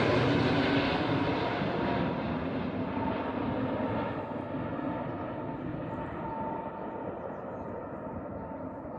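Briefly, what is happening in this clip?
Airbus A330 airliner passing low overhead on final approach.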